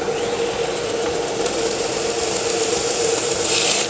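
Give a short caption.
Benchtop belt-and-disc sander with an 80-grit belt.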